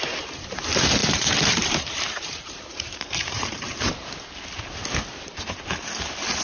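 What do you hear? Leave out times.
Crackling and rustling of dry forest-floor litter being disturbed.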